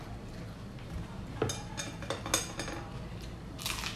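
Close-up eating sounds: crunchy chewing with a few sharp crackles about two seconds in, then a crisp bite into a fresh cucumber near the end.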